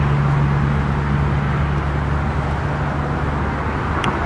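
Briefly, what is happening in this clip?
Honda Goldwing GL1500's flat-six engine idling steadily.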